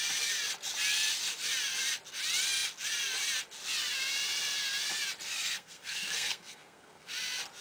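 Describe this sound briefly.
Two Lego Mindstorms NXT drive motors whining through their gears in short bursts, starting and stopping over and over as the skid-steered 4x4 truck is driven.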